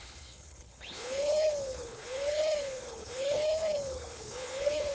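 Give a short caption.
Electric twin-nozzle balloon pump running as it blows up a latex balloon.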